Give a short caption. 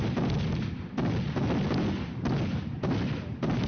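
Professional aerial fireworks going off in a rapid, continuous volley.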